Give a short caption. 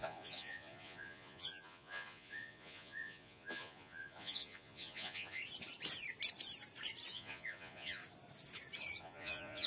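White-eye (pleci) twittering.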